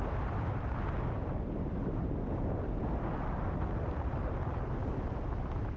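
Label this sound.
wind noise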